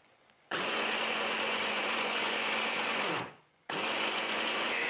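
Electric mini chopper (a stick-blender motor on a chopping bowl) running in two bursts, whirring its blades through garlic, chillies and coriander root with liquid into a paste. The first burst lasts under three seconds and drops in pitch as the motor winds down. The second starts about half a second later.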